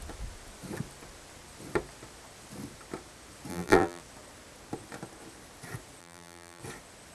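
Kitchen knife scoring a scaled grey mullet: a series of short clicks and taps, roughly one a second, as the blade cuts through the scaly skin and knocks the surface beneath, the loudest about halfway through.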